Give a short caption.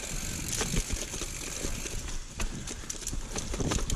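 Giant mountain bike ridden along a rooty dirt trail: tyres rolling over a low rumble, and the chain and frame clicking and rattling throughout. The rider finds this clacking excessive for a bike under a year old.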